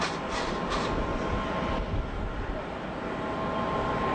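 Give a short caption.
Boeing 777-300ER's GE90 jet engines running steadily as the airliner rolls out and taxis after landing, with a steady engine whine.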